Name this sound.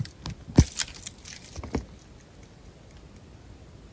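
clicks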